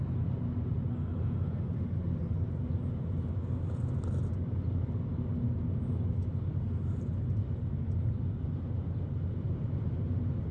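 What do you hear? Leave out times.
Steady low rumble of a car driving along a highway, heard from inside the cabin: road and engine noise at an even level.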